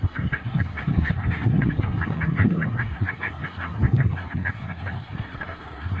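A flock of itik (domestic laying ducks) quacking continuously, with many short calls coming several a second and overlapping, under a low, uneven rumble.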